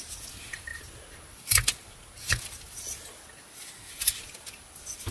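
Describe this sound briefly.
Mora 122 carving knife slicing shavings off a basswood blank.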